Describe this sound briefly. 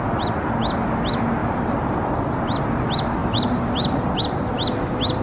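Japanese tit singing: about eight bouts of a quick two-note phrase, a thin high note alternating with a lower one, repeated several times a bout with short pauses between bouts. A steady low rumble runs underneath.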